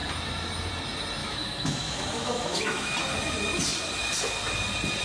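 Automatic linear piston filling machine running on an engine-oil bottling line: a steady mechanical noise with a steady high whine, broken several times by short, sharp hisses from its air-driven filling heads.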